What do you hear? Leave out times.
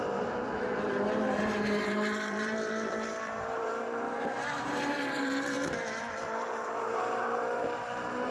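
Several racing engines running at once without a break, their pitches slowly rising and falling as they go round.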